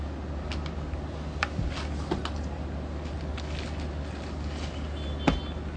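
Folded clothes being handled and set down on a tiled floor: soft rustling with a few light knocks, the sharpest just before the end. A steady low hum runs underneath.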